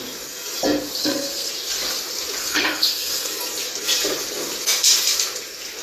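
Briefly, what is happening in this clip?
Tap water running into a stainless steel sink while a metal pot is washed and rinsed, with occasional sharp clanks of metal cookware.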